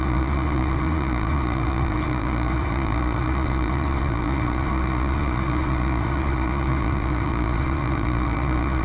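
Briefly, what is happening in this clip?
An engine running steadily at a constant speed while a grain auger carries shelled corn up from a gravity wagon's hopper.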